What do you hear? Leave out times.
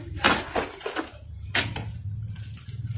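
Cardboard box being torn open by hand, with tearing and crackling of cardboard and packing tape.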